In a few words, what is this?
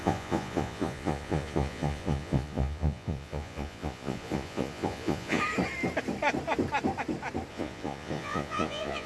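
conveyor lift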